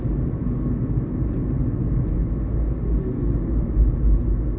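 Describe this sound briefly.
Car driving on an asphalt road, heard from inside the cabin: a steady low rumble of engine and tyre noise with a faint steady hum, and scattered short clicks.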